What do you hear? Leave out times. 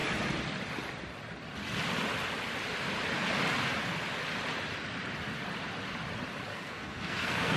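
Waves washing onto a shore.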